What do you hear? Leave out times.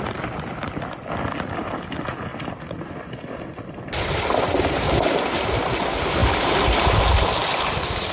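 Bakcou hunting e-bikes ridden over a rough dirt trail: a steady rumble of tyres and rattling, with wind buffeting the microphone.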